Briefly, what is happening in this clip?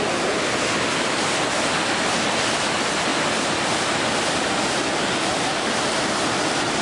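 River rapids: white water rushing steadily over rock ledges.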